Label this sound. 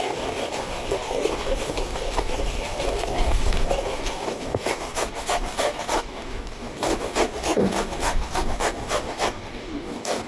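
grater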